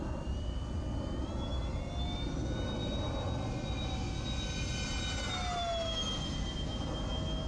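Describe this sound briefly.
Model airplane's engine buzzing as it flies past.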